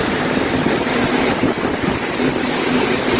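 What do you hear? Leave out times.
Heavy monsoon rain pouring down on a street, a dense steady hiss of rain on road and roofs.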